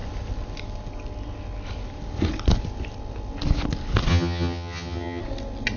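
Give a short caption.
A person eating: chewing.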